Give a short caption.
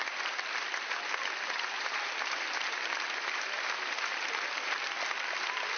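Theatre audience applauding steadily at a curtain call.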